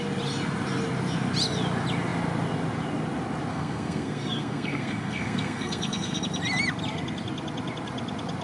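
Birds chirping over steady outdoor background noise: a few short, high, downward chirps, then from about six seconds in a rapid, high, repeated trill.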